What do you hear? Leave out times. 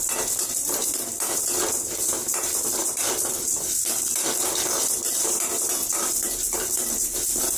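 A metal spoon stirring and scraping dals, rice and curry leaves roasting in a metal kadai, the grains rattling against the pan in a continuous irregular scrape, over a steady high hiss.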